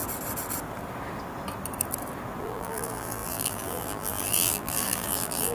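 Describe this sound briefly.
A very hard CPM 10V steel knife edge stroked back and forth on a wet 240-grit black silicon carbide sharpening stone: faint rhythmic scraping in runs of quick strokes broken by short pauses.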